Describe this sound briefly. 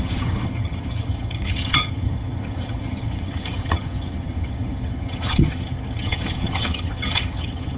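Spatula stirring and folding thick, airy chocolate cake batter in a glass bowl.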